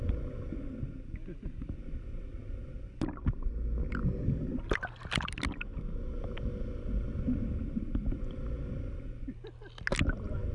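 Muffled underwater sound picked up by a submerged camera: a steady low rumble and hum of the boat's engine carried through the water. A few sharp knocks and splashes break in, near the start, around three and a half and five and a half seconds in, and near the end.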